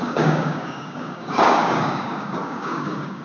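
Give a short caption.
Squash rally.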